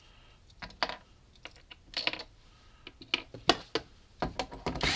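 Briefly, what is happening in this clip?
Light clicks and knocks as the fence charger's cover is handled and screws are set in place.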